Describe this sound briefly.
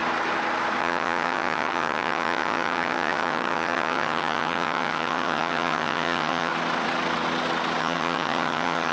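Steady helicopter engine and rotor noise with a constant low hum.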